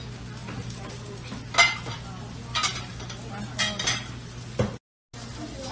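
Diner kitchen at work: a steady low hum with frying on a flat-top griddle, broken by several sharp clinks and clatters of metal utensils and dishes about a second apart. The sound cuts out briefly near the end.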